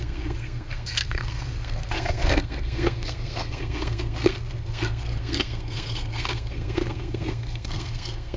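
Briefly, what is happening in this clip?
Close-miked crunching of freezer frost as it is scraped up and bitten, a dense run of quick crisp crunches over a steady low hum.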